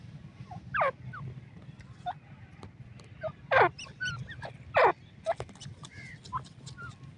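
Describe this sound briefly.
Grey francolin hen and chick dust-bathing in dry soil: rustling and fluttering in the dust, with several short, sharp calls that drop steeply in pitch.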